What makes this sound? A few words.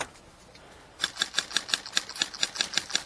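airsoft gun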